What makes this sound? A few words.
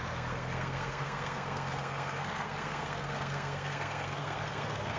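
semi truck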